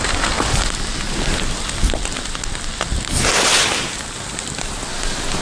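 Campfire coals crackling under a cast-iron skillet, with scattered sharp pops and one loud pop about one and a half seconds in, and a brief hiss of sizzling near the middle.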